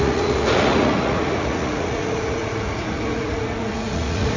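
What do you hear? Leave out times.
Sound barrier panel roll forming line running, a steady machine hum with a low drone and a held mid-pitched tone.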